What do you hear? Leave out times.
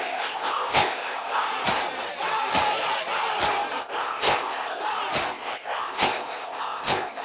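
Crowd of men doing matam.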